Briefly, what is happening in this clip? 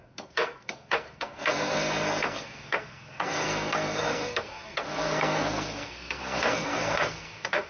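Hand tools knocking and scraping on bricks.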